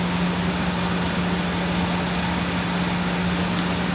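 A steady low hum over faint hiss, with a few faint light clicks from a screwdriver working a screw into a carbon-fibre helicopter frame.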